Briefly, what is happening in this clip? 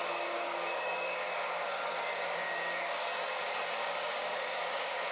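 Portable electric transfer pump running at a constant pitch, a hum under a loud whir, as it pumps propylene glycol antifreeze from a bucket into a boiler's heating zones to purge the air out.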